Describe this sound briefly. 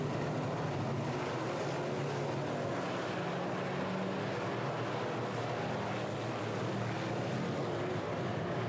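Dirt semi-late model race cars' V8 engines running at racing speed around the track: a loud, steady drone whose engine pitch rises and falls as the cars pass.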